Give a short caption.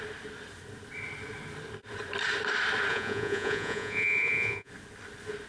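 Ice hockey skate blades scraping and cutting on rink ice in two loud bursts, over a steady hum.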